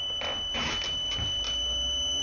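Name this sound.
VFD motor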